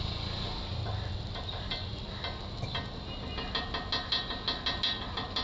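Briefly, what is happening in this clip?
Steel spatula clicking and scraping against a flat dosa griddle.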